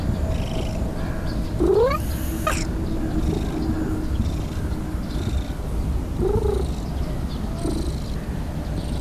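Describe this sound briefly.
Cat purring steadily as it is stroked, a low continuous rumble.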